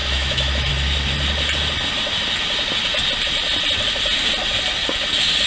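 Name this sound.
camp stove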